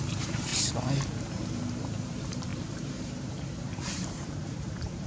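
Indistinct voices over a steady low hum, with a few brief hissing noises.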